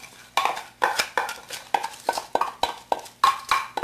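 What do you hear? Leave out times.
Damp soaked rice being tipped and scraped out of a glass bowl into a stainless steel electric wok.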